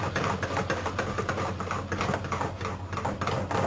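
Hot frying pan of sautéed mushrooms and smoked chicken sizzling and crackling fast as fresh cream is poured in, over a steady low hum. The crackle dies down sharply near the end.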